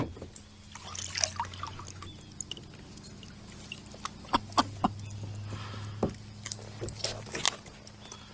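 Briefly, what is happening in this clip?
Water splashing and sloshing beside a plastic kayak as a hooked largemouth bass is brought in. Sharp knocks and clicks of fishing gear against the hull come throughout.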